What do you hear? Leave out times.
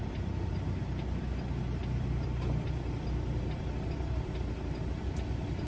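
Semi truck's diesel engine running at low speed, heard from inside the cab as a steady low rumble while the truck creeps into a parking spot.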